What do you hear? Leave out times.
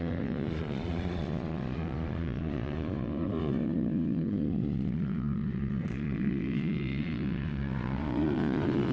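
Several racing motorcycles on a dirt TT track, their engines revving hard as they race past, the pitch climbing and dropping again and again through shifts and corners.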